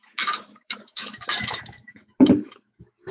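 Irregular clinking and clattering, a string of sharp knocks densest in the first half, with the loudest knock about two and a half seconds in and one more near the end.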